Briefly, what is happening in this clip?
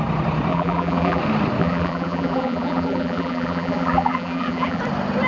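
Unimog truck's engine running steadily at low revs as the truck creeps through a muddy water crossing toward a stuck off-roader.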